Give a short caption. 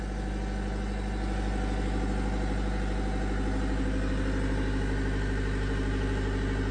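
Kubota V3800T four-cylinder diesel generator sets running steadily at constant governed speed (1500 rpm, 50 Hz) with a continuous even drone, the two sets paralleled and sharing the electrical load.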